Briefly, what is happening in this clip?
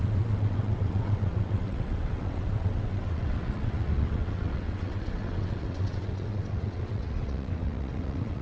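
City street traffic: vehicle engines running and passing, with a steady low rumble.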